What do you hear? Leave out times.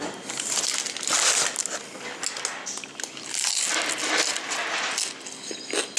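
Crunchy hard-shell taco being bitten and chewed close to the microphone, mixed with the crinkling of its paper wrapper, in a series of separate crunches.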